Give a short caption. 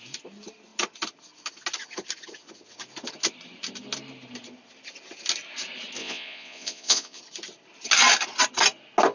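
Sponge rubbing across oven door glass, with scattered clicks and knocks as the glass panels are handled and laid on the countertop.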